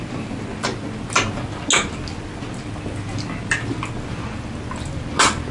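Close-up eating sounds: about six short, wet mouth smacks and clicks from people eating pounded yam and soup with their fingers, the loudest about one and a half seconds in and near the end.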